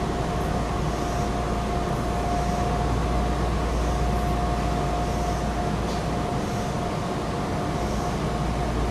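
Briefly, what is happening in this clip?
Steady interior noise of a Meitetsu 6000 series electric train, heard from behind the driver's cab, with a thin steady whine.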